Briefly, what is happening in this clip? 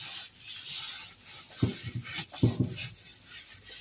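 A hand rubbing and pressing a large sheet of thin tissue paper down onto an inked print surface: soft, irregular swishing strokes of skin on paper, with a few duller presses.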